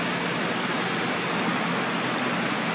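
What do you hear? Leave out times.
Insects trilling steadily in a high, evenly pulsing tone over a soft background hiss.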